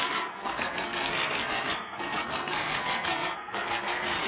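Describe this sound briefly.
Freight train of covered hopper cars rolling past close by: a loud, steady rumble of steel wheels on rail.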